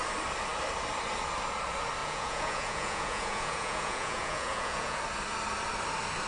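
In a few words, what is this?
hair dryer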